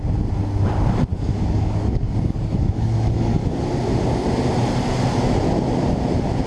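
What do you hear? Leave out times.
Motorcycle engine running at a steady cruise, mostly buried under heavy wind noise on the microphone; the engine drone drifts slowly up and down in pitch with road speed.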